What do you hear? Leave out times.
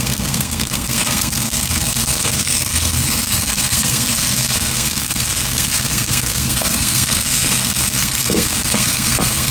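Fried rice sizzling in a nonstick wok as it is stirred and broken up with a plastic spatula: a steady frying hiss, with a handful of short taps of the spatula against the pan.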